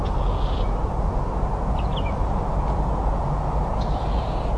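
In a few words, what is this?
birds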